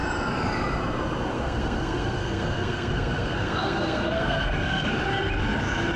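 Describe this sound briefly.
JR Saikyo Line electric train pulling away and picking up speed: its motors whine in tones that climb in pitch over a steady rumble of wheels on rail.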